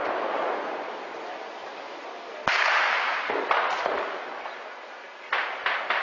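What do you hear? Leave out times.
Sustained heavy gunfire: dense crackling volleys of shots with echoes, surging suddenly several times and tailing off between surges.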